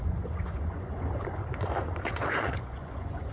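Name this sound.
sea waves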